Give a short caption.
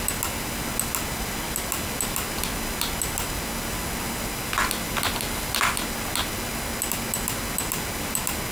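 Irregular clicking of computer keyboard keys and mouse buttons as someone works at a computer.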